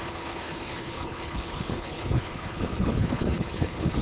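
Light modified pulling tractor's engine idling at the start line with a steady high turbo whine; from about two seconds in, an uneven low rumble grows stronger.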